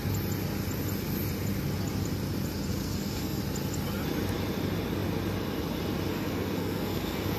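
Steady engine hum of an airfield flight line, a constant low drone with an even rushing noise over it.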